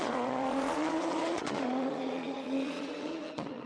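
A turbocharged Volvo T5 2.3-litre five-cylinder engine, in a drag-racing VW Mk3 Golf, accelerating flat out down the strip. Its pitch climbs between quick upshifts of the Quaife sequential gearbox: three sudden drops in pitch, near the start, about a second and a half later and near the end, the last two with a sharp crack.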